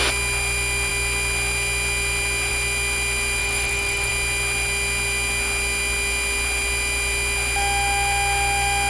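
Steady electrical hum with several constant thin tones on the cockpit audio feed during a jet's approach; a further steady tone joins about seven and a half seconds in.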